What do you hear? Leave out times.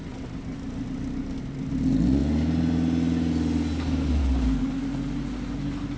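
Off-road 4x4's engine revving up and dropping back in repeated surges, with steadier running at a lower pitch between the surges.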